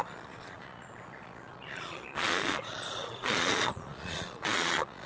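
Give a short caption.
Short, hard puffs of breath blown at a dandelion seed head right beside the microphone, each one a brief rush of wind noise.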